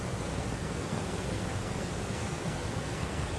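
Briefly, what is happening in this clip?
Big storm waves breaking on the Lake Superior shore: a dense, unbroken rush of surf at a steady level, with no separate crashes standing out.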